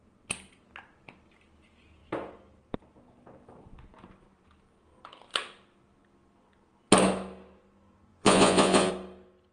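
Airsoft Hi-capa gas pistol being handled: scattered sharp clicks and clacks, then two loud bursts near the end, the second a rapid rattle lasting about a second.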